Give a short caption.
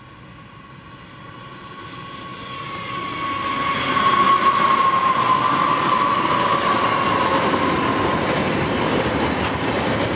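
NR class diesel-electric freight locomotives approach with an engine hum and a steady high tone that grows louder.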